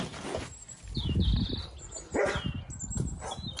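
Dalmatian giving a short yelp about two and a half seconds in, after a brief high squeak about a second in, with low rumbling underneath.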